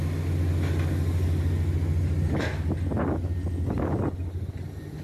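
An engine idling steadily: a low, even hum that drops in level about four seconds in.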